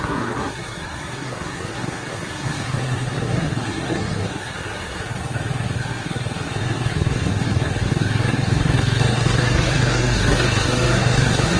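Motorbike engine running as it is ridden slowly along a street; its low hum grows louder and steadier over the second half.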